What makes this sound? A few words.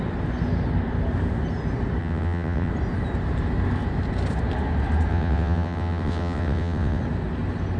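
truck engine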